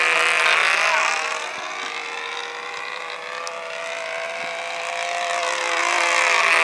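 Small engine of a control-line aerobatic model airplane running steadily in flight. It grows louder as the plane sweeps past close by at the start, fades as it goes round the far side, and swells again near the end.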